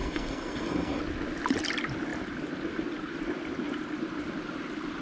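A rainbow trout released into the water: one short splash a little under two seconds in, with a few smaller clicks right after, over faint steady background noise.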